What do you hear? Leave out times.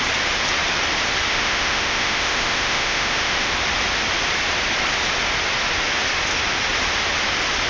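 Heavy rain falling steadily on trees, lawn and a puddled paved driveway: an even, unbroken hiss.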